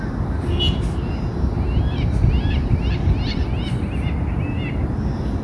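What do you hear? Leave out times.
Canada goose goslings peeping.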